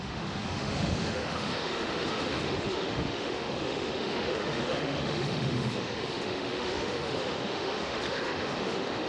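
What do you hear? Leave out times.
Freight train of covered sliding-wall wagons behind an electric locomotive passing through a station.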